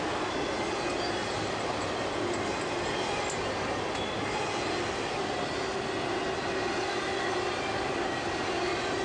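Freight train of autorack cars rolling past at close range: a steady, loud din of steel wheels on rail.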